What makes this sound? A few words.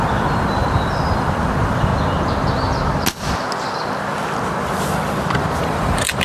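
air rifle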